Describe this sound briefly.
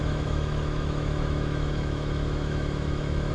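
Aprilia 125 dirt bike's single-cylinder four-stroke engine running at a steady cruising speed, with wind and road noise rushing over the microphone.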